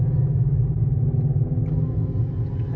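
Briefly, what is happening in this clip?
GMC pickup truck's engine and road noise heard inside the cab as the truck drives off, a steady low drone.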